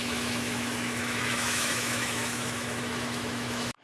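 A machine running steadily: an even rushing noise over a low, level hum, cutting in and out abruptly.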